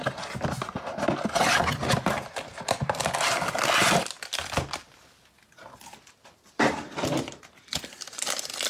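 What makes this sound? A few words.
card packs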